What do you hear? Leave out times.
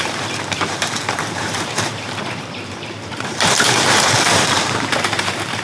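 Woody forest vines and branches rustling and crackling in several bursts as they are pulled down and handled, with birds calling in the background.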